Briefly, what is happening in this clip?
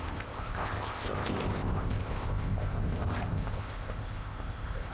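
Wind noise on the microphone over waves washing against a small boat at sea, with a few sharp clicks.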